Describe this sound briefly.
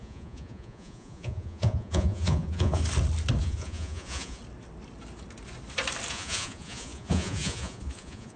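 Work noise from fitting the rubber rear-window gasket into the cab of a 1974 Chevy C10 pickup: scattered knocks, clicks and rubbing.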